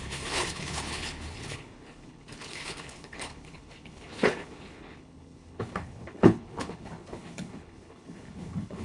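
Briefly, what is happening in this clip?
Plastic wrapping crinkling and cardboard rustling while a box is unpacked, with several sharp knocks.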